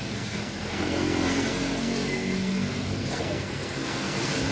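Street traffic: a vehicle engine running past, loudest in the middle, over a steady low rumble, with indistinct voices behind it.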